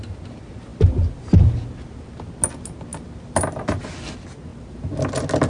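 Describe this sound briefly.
Scattered metallic clinks and taps from hand tools and small metal parts being handled while an ECM blower motor is worked on.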